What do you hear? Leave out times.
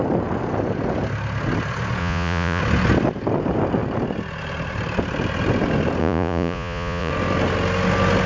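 A 1989 Case 580K backhoe's Case 4-390 four-cylinder diesel engine running as the machine drives past.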